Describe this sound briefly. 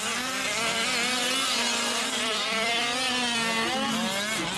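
Several 1/5-scale gas RC trucks' small two-stroke engines racing at once. Their overlapping notes keep rising and falling in pitch as they rev up and back off.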